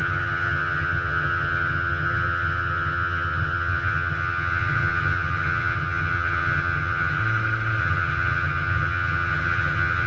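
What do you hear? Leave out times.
Paramotor's engine and propeller running steadily at constant throttle: an even engine tone with a strong high whine.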